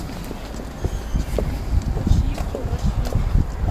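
Footsteps of several people walking on a stone pavement, with a heavy, irregular low rumble of wind buffeting the phone's microphone.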